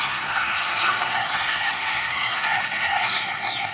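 Small electric gear motor of a wired remote-control toy wheel loader whining steadily while it pushes a toy dump truck, its pitch wavering up and down with the load.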